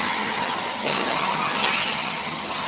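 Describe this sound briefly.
4WD RC buggies racing, a shifting whirr of motors and tyres.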